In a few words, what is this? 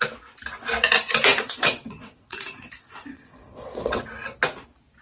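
cutlery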